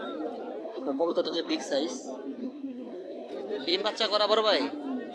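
People talking over one another, market chatter, with one voice louder near the end.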